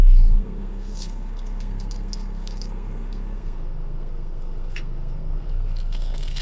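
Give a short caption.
A car tyre rolling over and crushing things, heard as a series of sharp cracks and crunches in several clusters.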